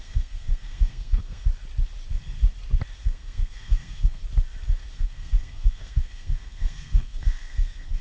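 Rapid, irregular low thumps and rumble on a mountain-biker's action-camera microphone while pedalling uphill on a concrete road, the jolts and buffeting of the ride picked up by the camera. A faint high steady tone comes and goes behind it.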